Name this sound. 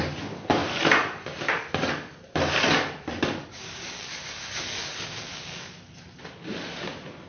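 plastic bag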